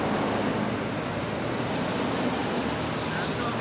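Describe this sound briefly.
Town street ambience with road traffic.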